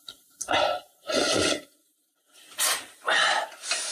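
A man slurping hot dumpling soup from a metal pot, with short breathy exhalations between sips, about five in all.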